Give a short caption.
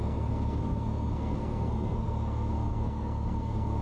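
BMW R1200 GS Adventure's boxer-twin engine running at a steady cruise, heard from on board with heavy wind rumble and a steady high whine above the engine note.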